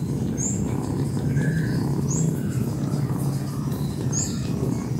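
Kitten purring steadily, a low rumble, while it nuzzles into a towel for comfort. Four short, high chirps sound over it.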